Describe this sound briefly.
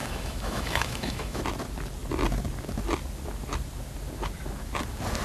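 Close-up chewing and crunching of a mouthful of lettuce wrapped around spicy stir-fried pork, with short sharp crunches and clicks scattered throughout.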